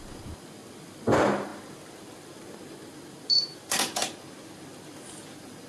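Panasonic G3 mirrorless camera taking a shot: after a short soft rush of noise, a brief high autofocus-confirmation beep sounds about three and a half seconds in, followed at once by the shutter firing as two quick clicks.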